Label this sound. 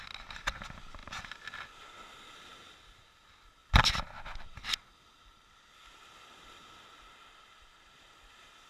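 scraping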